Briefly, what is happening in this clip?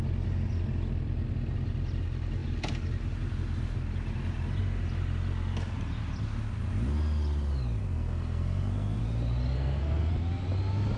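Motor vehicle engine running under way.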